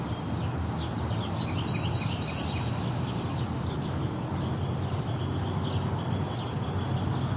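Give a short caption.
City-park ambience: a steady high-pitched chorus of insects with many short bird chirps scattered over it, above a low, steady rumble of distant city traffic.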